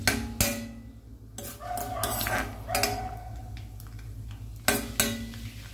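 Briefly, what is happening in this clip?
Steel spoon stirring a tempering of dals, spices, dried chillies and curry leaves in hot oil in a stainless steel kadai, knocking against the pan in two bursts, each knock ringing briefly, with a scraping stir in between.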